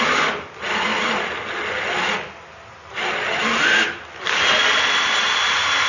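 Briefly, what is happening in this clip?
Power drill driving a 3/8 inch tap into a pre-drilled hole in steel water pipe, cutting threads. The drill runs in several short bursts with the motor speed rising and falling.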